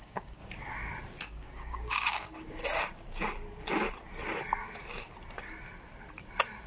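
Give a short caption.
Mouth sounds of a person eating pizza: chewing and biting with crunches and wet mouth clicks in irregular bursts.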